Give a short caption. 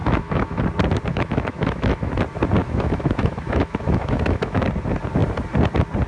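Speedboat running fast across open water: a steady engine drone under heavy, irregular wind buffeting on the microphone.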